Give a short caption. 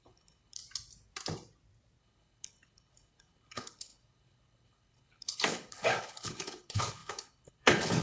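Knife cutting through a bar of crumbly green soap.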